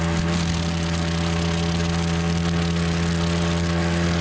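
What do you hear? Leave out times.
Brush cutter engine running steadily at high speed while its metal blade cuts through grass and weeds.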